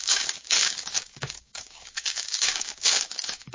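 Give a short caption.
Foil wrappers of Panini Prizm hobby football card packs being torn open and crinkled by gloved hands, pack after pack, in bursts with short pauses between them. A few light taps are mixed in.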